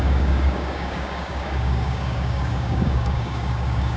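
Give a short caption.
Stationary train at a station platform giving off a steady low hum from its running equipment.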